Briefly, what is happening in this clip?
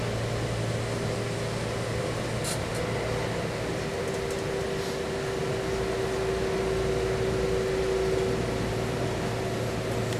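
Electric train running along the line, heard from inside the car.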